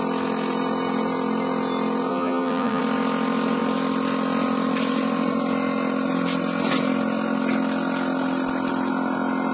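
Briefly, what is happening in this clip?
Small electric bottle-filling machine running with a steady hum, its pump drawing wine through the tubes into a glass bottle.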